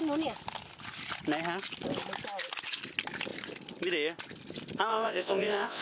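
Small hand rake scraping and prying among oyster shells: a dense run of small clicks and crunches between short bursts of talk.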